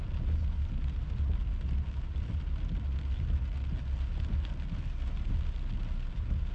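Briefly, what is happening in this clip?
Heavy rain drumming on a car's roof and windshield, heard from inside the car, over a deep rumble that swells and fades in uneven pulses.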